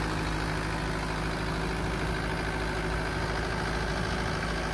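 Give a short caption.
Mahindra Yuvo 585 DI tractor's diesel engine working steadily under load as it drives an 8 ft rotavator set to full depth, with the rotavator churning soil.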